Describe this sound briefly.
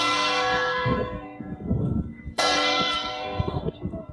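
Large bronze church bells in the belfry of the Leaning Tower of Pisa ringing close up.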